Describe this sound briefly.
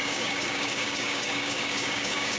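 Metal lathe running steadily under power while a boring bar cuts a taper into the bore of a small sprocket held in soft jaws, its gear drive giving a steady whine over a dense mechanical clatter.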